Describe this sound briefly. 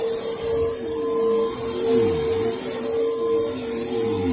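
Bissell Helix Power Force upright vacuum cleaner running on carpet: a steady motor whine, with a lower tone under it that wavers up and down.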